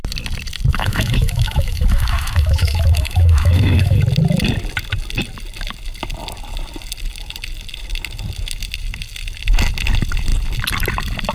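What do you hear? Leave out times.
Muffled underwater gurgling and sloshing picked up through an underwater camera housing, rising in uneven low rumbling bursts with scattered clicks between them.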